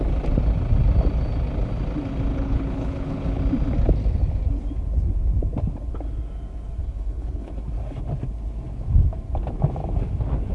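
A vehicle's engine running as it drives, heard from inside the cab. About four seconds in it drops to a quieter low rumble with scattered light knocks.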